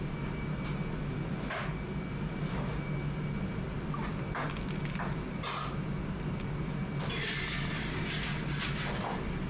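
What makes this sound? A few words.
cutlery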